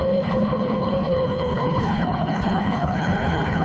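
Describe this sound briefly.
Brushless electric drive of a radio-controlled speedboat running at speed, heard from a camera on its deck, with spray hissing over the hull.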